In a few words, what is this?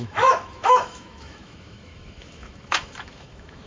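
dog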